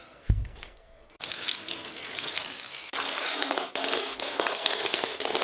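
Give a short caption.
Long chains of plastic toy dominoes toppling: a fast, continuous clatter of light clicks.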